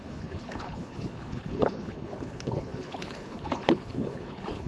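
Wind on the microphone and water against a small skiff's hull, with scattered light clicks and knocks from handling a fishing rod and baitcasting reel.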